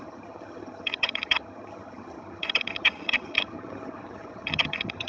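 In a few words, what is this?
mechanical clicking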